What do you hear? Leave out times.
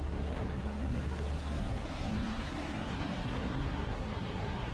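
City street ambience: a steady hiss of traffic on a wet road, with wind rumbling on the microphone.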